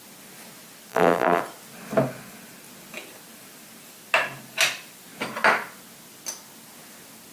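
Metal measuring spoon clinking and tapping against a glass mixing bowl and small glass jars while dry ingredients are measured out. There are several sharp clinks in two clusters, about one and a half seconds in and again about four and a half seconds in.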